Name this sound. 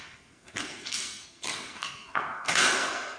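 footsteps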